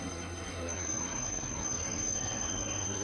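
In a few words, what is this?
street traffic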